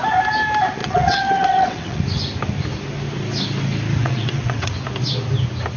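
A rooster crowing, the call ending about two seconds in. Short high chirps repeat throughout, and a low steady hum runs underneath in the later part.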